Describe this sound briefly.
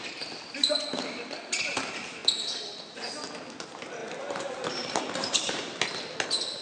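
Indoor futsal play: the ball being kicked and bouncing on the hard court floor, with players' shouts, echoing in a large sports hall.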